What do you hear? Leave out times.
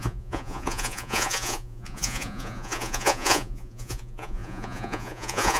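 Foil wrappers of Illusions NFL trading-card packs crinkling and tearing as the packs are handled and opened, in irregular rustling bursts with short pauses.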